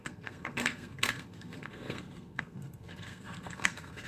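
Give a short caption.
Scissors cutting across a vinyl decal sheet on its transfer film and paper backing: a series of irregular crisp snips and crinkles.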